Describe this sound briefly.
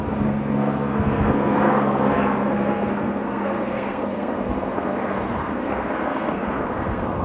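A steady mechanical rumble, engine-like.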